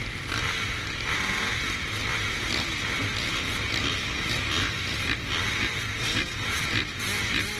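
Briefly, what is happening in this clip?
A pack of enduro dirt bikes idling together on a start grid.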